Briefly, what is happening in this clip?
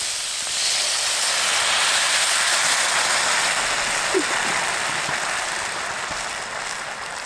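Food sizzling in a hot cast iron pan.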